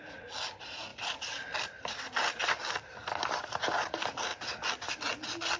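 Scissors cutting a sheet of brown kraft paper: a quick run of crisp snips and paper rustling.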